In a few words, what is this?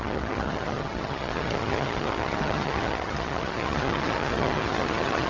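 ocean waves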